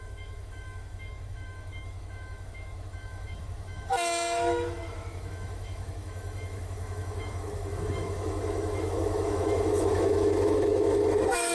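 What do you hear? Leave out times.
TCDD DE 33066 diesel-electric locomotive hauling a freight train, its engine growing louder as it approaches.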